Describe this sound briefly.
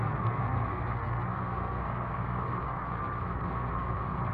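Steady hiss and hum from a nest-box camera microphone.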